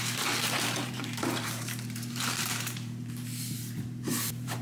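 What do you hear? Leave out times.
Plastic wrapping and a cardboard box being handled.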